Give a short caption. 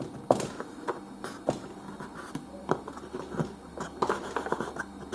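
Cut-out gears and clock hand on a children's busy-board clock face being turned by hand.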